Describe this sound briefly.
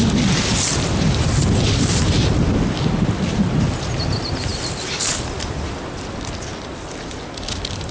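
Rustling, handling noises and footsteps as tree-hugger straps and hammock suspension are fitted around a tree, with a few faint bird chirps.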